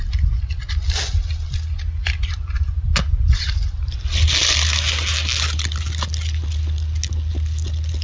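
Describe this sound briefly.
Dry fallen leaves and twigs rustling and crackling as a small fire catches in them.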